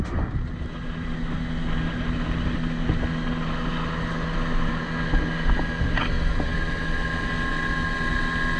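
Outboard motor of a small open boat running steadily under way, over a rush of water and wind.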